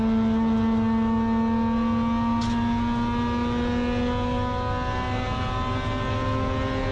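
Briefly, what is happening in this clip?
Mazda RX-8's four-port Renesis rotary engine, breathing through a custom long-tube exhaust with a Borla muffler, pulling hard with its pitch climbing slowly.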